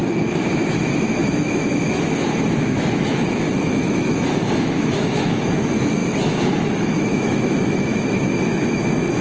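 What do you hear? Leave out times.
Moscow Metro 81-760 'Oka' train running into the station and braking to a stop, with a steady heavy rumble.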